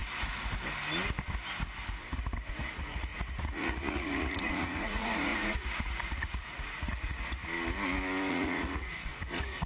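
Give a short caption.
Motocross dirt bike engine revving up and down over and over as the rider works through the gears around the track, heard from on the bike with a steady low wind rumble on the microphone.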